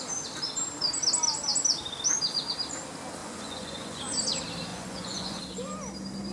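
Bird chirping: quick runs of short, high-pitched notes, busiest about a half to two and a half seconds in, over steady outdoor background noise. A low steady hum comes in past the middle.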